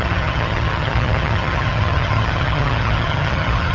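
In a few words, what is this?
truck engine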